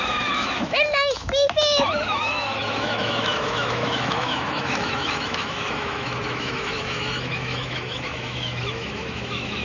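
Peg Perego 12-volt electric ride-on toy tractor driving across grass, its motors giving a low steady hum. A child's high voice calls out briefly about half a second in.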